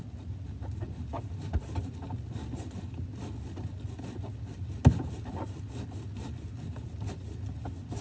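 A spoon stirring sticky glue slime that has just been activated with contact solution, in a plastic tub: soft, irregular scraping and small clicks, with one sharper knock a little past halfway. A steady low hum runs underneath.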